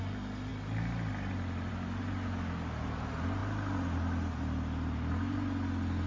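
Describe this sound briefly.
Mercedes-AMG A45 hatchback's turbocharged four-cylinder engine and exhaust running at low revs as the car pulls slowly away, the note rising and falling in pitch with light throttle.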